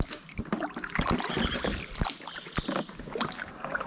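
Kayak paddling on calm, slow water: the paddle blade dipping in and water dripping off it, heard as irregular splashes and sharp clicks.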